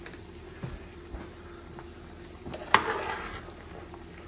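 Large pot of chicken yakhni stock simmering faintly as a metal ladle is stirred through it, with a single sharp clink of the ladle against the pot about three seconds in and a few lighter taps before it.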